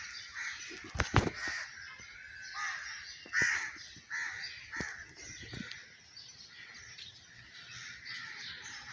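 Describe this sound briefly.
Birds calling over and over, with harsh, caw-like calls, broken by several sharp knocks and thumps.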